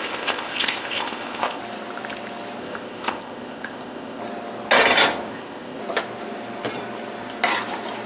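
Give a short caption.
Heated water poured from a bowl into a pan of frying curry paste.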